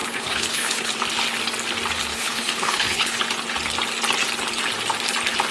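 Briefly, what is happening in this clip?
Battered squid deep-frying in a wok of hot oil: a steady dense crackle and sizzle of the oil.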